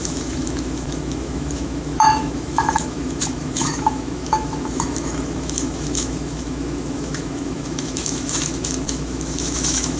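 Stainless steel cat food bowl clinking and ringing as a cat eats kibble from it: one sharp ring about one and a half seconds in, then several lighter clinks. Near the end comes a faint crinkle of the plastic sheet under the cat's paws.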